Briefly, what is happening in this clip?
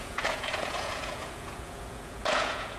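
Skateboard on street pavement: wheels rolling with a scatter of sharp clicks and knocks.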